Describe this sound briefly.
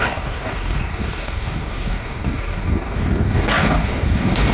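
Mahindra tractor engine running steadily while its tipping trailer tilts up and tips out a load of paddy straw bundles.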